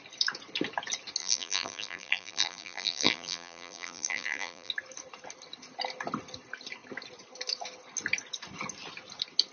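Potato-flour-coated chicken pieces deep-frying in hot oil in a pot: a dense, irregular crackling and popping.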